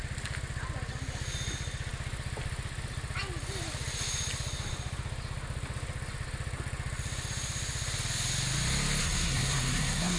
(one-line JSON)
{"title": "Shuangxi, New Taipei City - train station", "date": "2012-06-29 17:12:00", "latitude": "25.04", "longitude": "121.87", "altitude": "34", "timezone": "Asia/Taipei"}